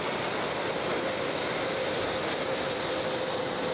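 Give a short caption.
Jet engines of an Airbus A330-900 (Rolls-Royce Trent 7000s) arriving to land: loud, steady jet noise.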